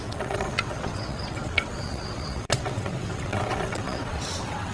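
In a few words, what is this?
insects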